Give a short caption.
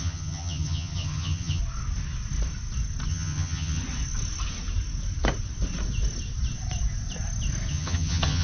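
Outdoor wildlife ambience: a steady high-pitched whine runs under short, rapid series of chirps, over a low rumble.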